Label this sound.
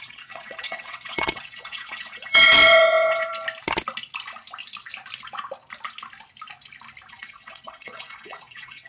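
leafbird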